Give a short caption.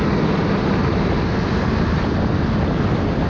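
Snowmobile engine running at a steady speed, its tone holding nearly level with small rises and dips, over a steady rush of noise.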